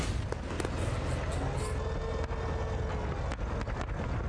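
Fireworks bursting over a river: a few sharp bangs and crackles, clustered early and again near the end, over a steady low rumble.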